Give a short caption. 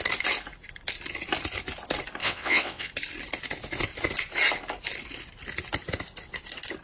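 Dry bar soap being cut and scraped with a snap-off utility knife blade: irregular crisp, crunchy scraping strokes as slices and flakes come off.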